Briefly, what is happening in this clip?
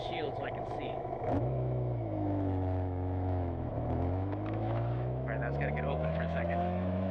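Benelli TRK 502 parallel-twin motorcycle engine idling at a stop.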